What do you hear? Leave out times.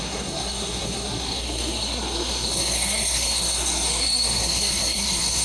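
Shop machinery motor running steadily, a constant hum with no cut heard.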